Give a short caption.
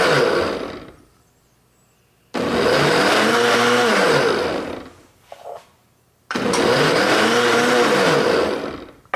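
Ninja Foodi Hot & Cold Blender blending eggnog on its smoothie program.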